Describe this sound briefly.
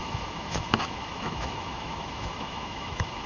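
Homemade fluffy slime squeezed and pulled in the hands, giving a few faint sticky squishes and small clicks.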